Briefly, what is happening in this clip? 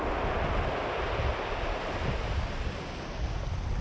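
Sea waves breaking and washing on the shore, with strong wind rumbling on the microphone.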